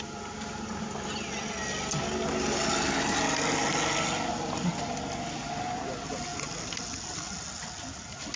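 A motor vehicle passing by: its engine drone swells to a peak about three to four seconds in and then fades away. A few sharp clicks sound over it.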